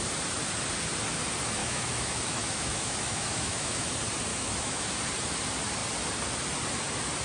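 Steady rush of water from a cascading waterfall, an even hiss with no break or change.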